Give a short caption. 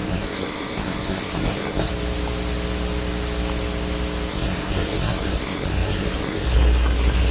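Steady electrical mains hum on the barn owl nest camera's audio.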